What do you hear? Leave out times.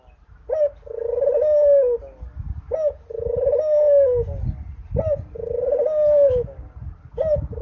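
Ringneck dove (Barbary dove) cooing in a steady series.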